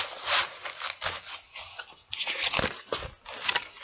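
Cardboard insert and a soft insulated fabric lunch box being handled: an irregular run of rustling, scraping and crinkling as the cardboard is slid back inside, with a short lull about halfway.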